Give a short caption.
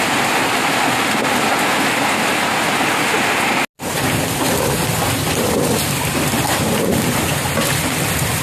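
Bánh xèo batter sizzling steadily in a hot wok.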